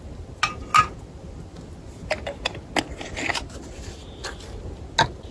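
A few sharp clicks and light taps as a small plastic fuel bottle is capped and handled after filling a spirit burner, the loudest click about half a second in, with more small clicks and a brief rustle of hands a couple of seconds later.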